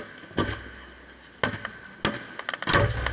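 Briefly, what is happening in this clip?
Fireworks display.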